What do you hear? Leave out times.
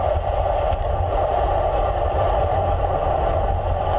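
Steady wind rushing over a handlebar-mounted camera's microphone on a moving road bike, with a low road and tyre rumble underneath.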